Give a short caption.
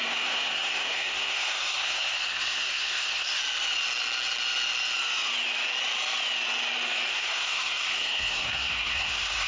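Inexpensive dual-action polisher running with compound on a foam pad against car paint, cutting out wet-sanding marks.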